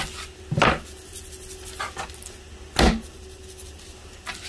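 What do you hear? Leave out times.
About six irregular knocks and thuds as raw pork spare rib slabs are picked up, turned and set back down on a metal sheet pan, with a faint steady hum underneath.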